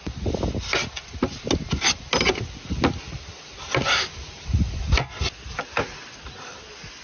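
Chef's knife slicing a raw potato on a wooden cutting board: about a dozen sharp knocks of the blade meeting the board, with dull thuds, stopping about six seconds in.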